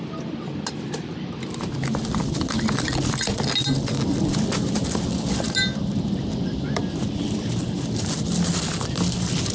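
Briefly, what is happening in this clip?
Dry leaves and plant debris crackling and rustling as a flower bed is cleared, with many small snaps and clicks.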